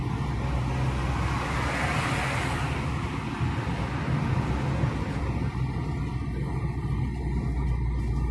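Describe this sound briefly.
Car engine and road noise heard from inside the cabin while driving slowly down a street.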